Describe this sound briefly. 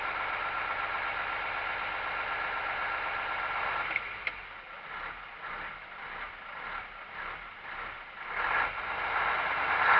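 A YaMZ-238 V8 diesel in a Ural truck, just started, idling.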